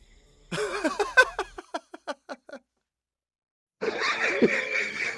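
A person laughing: a burst about half a second in that breaks into a run of short, quick 'ha' pulses trailing off. After a pause, a second, rougher burst comes near the end and stops abruptly.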